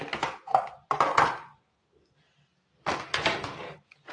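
Plastic zip-lock bag of frozen green chutney cubes crinkling and rustling as it is handled, in four bursts with short pauses between.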